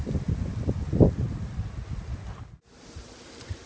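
Wind buffeting the microphone in uneven low gusts. The sound cuts out completely for a moment about three-quarters of the way through and is weaker afterwards.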